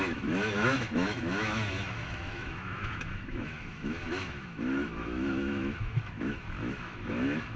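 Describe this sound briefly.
Dirt bike engine, heard from the rider's helmet, revving up and falling back again and again as the throttle is worked through the gears on a trail. A single sharp knock comes late on.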